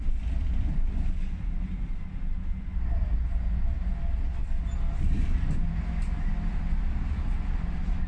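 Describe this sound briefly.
Ikarus 280 articulated bus heard from inside while under way: a heavy diesel rumble with its ZF automatic gearbox howling in slowly rising whines, and the axle whine the model is known for.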